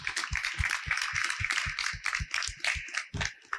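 Small audience applauding: many quick, irregular hand claps that thin out near the end.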